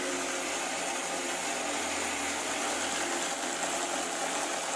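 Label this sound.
power tool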